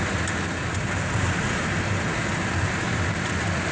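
A heater blowing steadily: a loud, even rushing noise over a low hum.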